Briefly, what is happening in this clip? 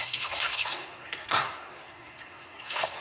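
Washing up by hand at a stainless steel sink: the tap running, a sponge dish brush scrubbing, and plastic dishes knocking and clattering against the sink many times.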